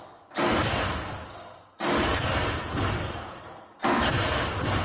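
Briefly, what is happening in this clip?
The 400cc two-stroke engine of a 1970s mini off-road tank running steadily.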